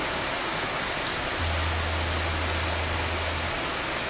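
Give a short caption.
Steady rain falling in the countryside: an even, unbroken hiss.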